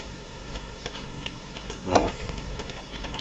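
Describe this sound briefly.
Computer keyboard typing: light, irregular key clicks as a line of code is deleted and retyped.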